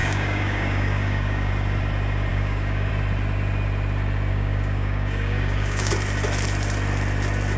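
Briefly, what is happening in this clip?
Bobcat E35 mini excavator's diesel engine running steadily at high revs, driving a hydraulic Baumalight CXC530 brush cutter. The spinning cutter chops limbs and brush.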